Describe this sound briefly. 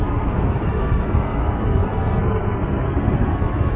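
MINI Cooper's air-conditioning blower running, a steady rush of air from the dashboard vents heard inside the car's cabin.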